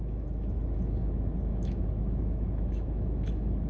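Close-up chewing and wet mouth sounds of eating spaghetti, with a few short clicks of a plastic fork against a plastic food tub, over a steady low hum from the car's running engine and air conditioning.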